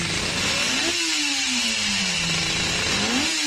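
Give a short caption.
Suzuki RG 500 two-stroke square-four racing engine being blipped.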